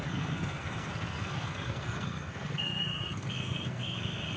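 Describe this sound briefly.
Dense motorcycle and scooter traffic crawling over a railway level crossing, engines running in a steady low rumble, with vehicle horns honking several times.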